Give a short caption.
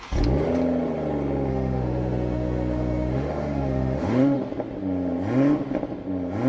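Toyota GR Supra engine started close to its exhaust tailpipes.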